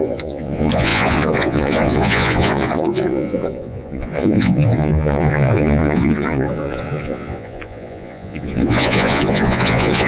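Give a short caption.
Scuba divers' exhaled breath leaving a regulator as bursts of bubbles, heard on an underwater camera.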